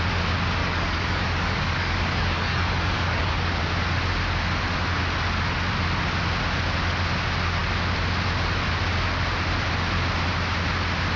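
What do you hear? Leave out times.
Cessna 140A light aircraft's engine and propeller running steadily in flight: a constant low drone under heavy rushing airflow noise, picked up out at the left wing.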